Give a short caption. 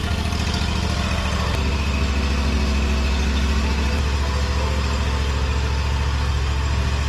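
Kawasaki FS600V V-twin engine on a zero-turn mower running steadily, in several short spliced takes with sudden jumps in pitch between them.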